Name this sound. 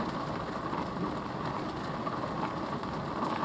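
tornado wind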